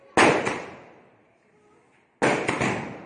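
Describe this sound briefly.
Firecrackers bursting: about six sharp bangs at uneven intervals, some in quick pairs, each trailing off in a long echo.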